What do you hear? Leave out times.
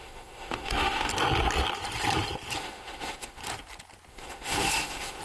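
Rustling and crackling handling noise as tall grass and harness brush against the camera microphone, in several irregular bursts.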